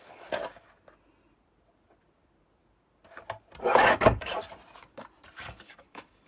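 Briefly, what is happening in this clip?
Guillotine-style paper trimmer cutting black card stock.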